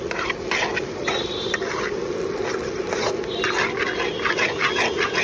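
Metal spatula scraping and clinking irregularly against a steel pan as eggs are stirred and chopped, over a steady hum of street noise.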